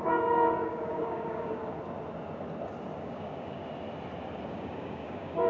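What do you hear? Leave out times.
Diesel locomotive air horn sounding a chord in blasts.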